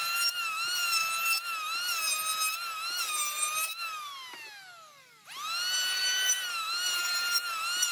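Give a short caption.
Wooden-framed bow saw cutting through wood in quick back-and-forth strokes. After a short break, a Dongcheng electric hand planer runs with a high whine whose pitch dips as it cuts.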